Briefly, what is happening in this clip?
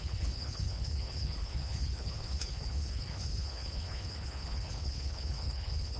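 Steady, unbroken high-pitched drone of a forest insect chorus, crickets or cicadas, over a low steady rumble, with a few faint ticks.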